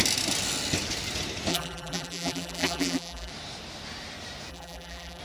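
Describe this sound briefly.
Train cars rolling past close by.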